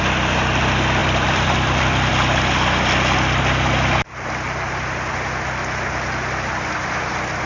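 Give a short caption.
Steady outdoor wind and water noise from phone recordings of a storm-flooded, hail-covered street, changing abruptly at several cuts. A low steady hum runs under the later stretches.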